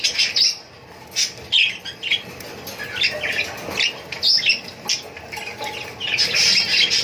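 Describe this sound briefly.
Budgerigars chirping and squawking in a dense, rapid, high-pitched chatter.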